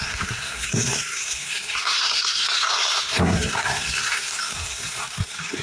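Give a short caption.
Water from a garden hose gushing and splashing onto loose clay soil and into a puddle forming in a pit, the clay being soaked for brick-making.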